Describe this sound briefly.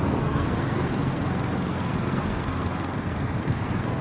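Passenger cars driving past one at a time over a road–rail level crossing.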